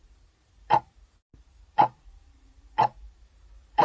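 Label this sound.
clock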